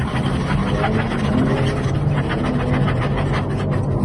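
A drinking straw stirring soapy water on a paper plate, its tip scraping and ticking against the plate in quick, faint strokes, several a second.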